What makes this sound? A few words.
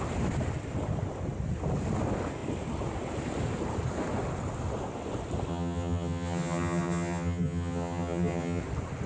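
waves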